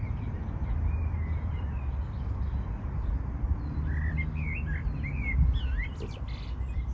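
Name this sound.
bird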